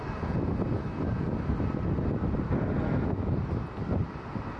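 Jet airliner engines rumbling steadily, with wind buffeting the microphone.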